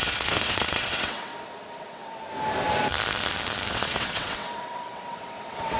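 MIG welder laying two short tack welds on steel square tubing: two crackling sizzles of about a second and a half each, the second starting about two and a half seconds in.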